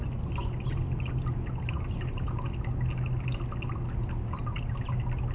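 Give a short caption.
Thin streams of a small garden water fountain trickling and dripping into its basin, with many small drips and splashes, over a steady low hum.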